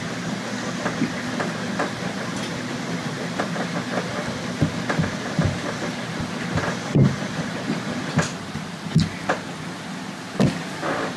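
Scattered taps and knocks of hands against a tabletop while signing. The loudest knock comes about two-thirds of the way through, and a few more follow near the end.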